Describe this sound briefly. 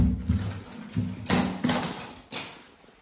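Cardboard shipping boxes being opened and handled, in irregular bursts of scraping, flapping and knocking, with short pauses between them.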